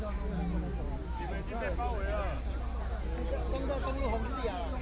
中正區梅花里, Taipei City - occupied
Student activism, Walking through the site in protest, People and students occupied the Executive Yuan